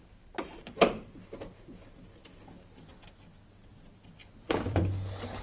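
A couple of light clicks as the screws holding an LG tumble dryer's sheet-metal top panel are taken out. Near the end the top panel slides back and lifts off with a scrape.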